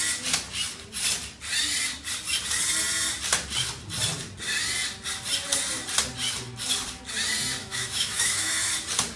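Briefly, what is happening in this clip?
LEGO Mindstorms EV3 MindCuber solving a Rubik's Cube: its two large and one medium EV3 motors whine in short runs that speed up and slow down, as the flipper arm tips the cube and the turntable turns it. Plastic parts clack and the gears rattle between the runs.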